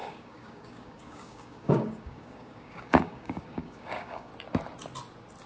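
Handling knocks of bowls and hands close to the microphone: three sharp bumps about a second and a half apart, with smaller clicks and faint rustling between.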